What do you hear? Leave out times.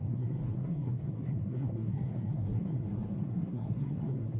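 Airliner cabin noise during the climb after takeoff: a steady low rumble of the jet engines and rushing air.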